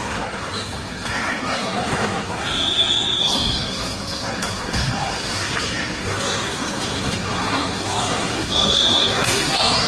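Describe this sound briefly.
Volleyballs being hit and bouncing on an indoor court, with sharp smacks scattered through the rally and indistinct shouting voices echoing in a large gym hall.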